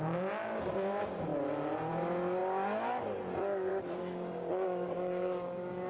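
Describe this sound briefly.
Rally car engines at hard throttle, pitch climbing and dropping with each gear change and lift: a BMW E30 rally car accelerates away.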